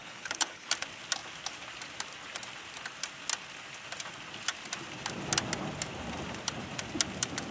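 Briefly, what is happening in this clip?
Thunderstorm rain, with many drops tapping sharply close to the microphone.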